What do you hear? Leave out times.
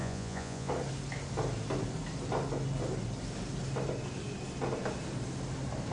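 A metal ladle and a wooden spoon knocking and scraping against a kadai and an aluminium pressure-cooker pot during stirring.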